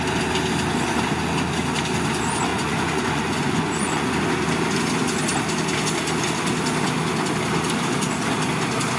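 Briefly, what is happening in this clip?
Deutz-Fahr Agrotron tractor engine running steadily under load while it drives a Massey Ferguson 185 large square baler through barley straw, the baler's machinery running with it in one continuous steady hum.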